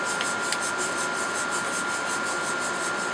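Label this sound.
unscrewing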